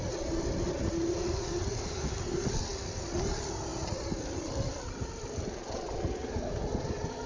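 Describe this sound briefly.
OSET 24 electric trials bike's motor whining, its pitch rising and falling with speed, over a dense rumble of wind and trail noise on the camera's microphone.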